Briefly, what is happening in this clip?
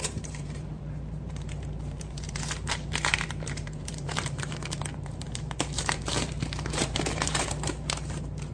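Pokémon trading-card blister pack and booster wrapper being torn open by hand.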